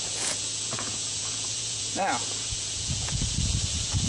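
Steady outdoor background hiss, with a low rumbling rustle in about the last second.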